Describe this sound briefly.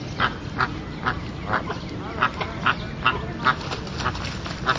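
A flock of American flamingos honking.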